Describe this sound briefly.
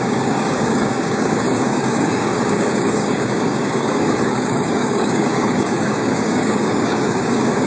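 Helicopter in flight heard from inside the cabin: a steady, loud drone of turbine engine and rotor with a strong low hum.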